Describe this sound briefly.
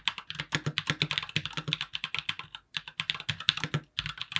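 Continuous fast typing on a GMMK Pro mechanical keyboard with PBT keycaps, its switches still unlubed. A dense run of key clacks with a few short pauses.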